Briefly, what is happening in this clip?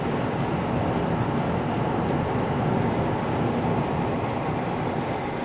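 Steady road and engine noise inside a moving car's cabin at highway speed.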